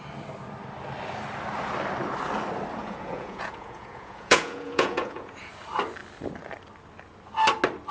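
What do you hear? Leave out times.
Sharp clacks and knocks from a service truck body's compartment doors and latches being worked.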